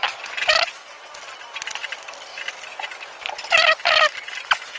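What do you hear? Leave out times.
Light clicks and rattles of hard plastic toy-rifle parts and a hot glue gun being handled.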